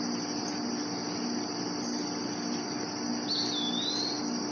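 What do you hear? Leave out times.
Steady high trilling of crickets with the low hum of an air-conditioning unit running underneath.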